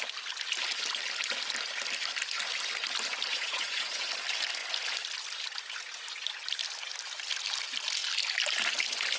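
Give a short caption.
Running water trickling steadily, with a few brief knocks.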